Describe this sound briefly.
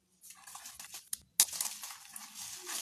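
Black plastic bubble-wrap packaging being torn open and pulled off by hand, a crinkly tearing and rustling in bursts.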